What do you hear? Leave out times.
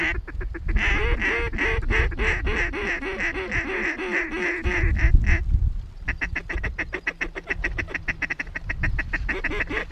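Ducks quacking and chattering in fast, continuous runs of calls.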